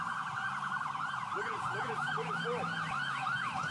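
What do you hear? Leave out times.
Police siren in yelp mode.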